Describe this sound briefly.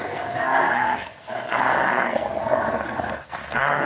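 Rottweiler growling in play while tugging on a chunk of wood.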